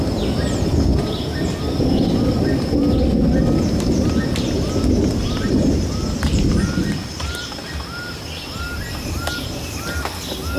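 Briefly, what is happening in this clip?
Tropical forest ambience.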